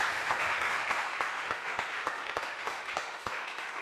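Audience applauding: dense, steady clapping with single louder claps standing out.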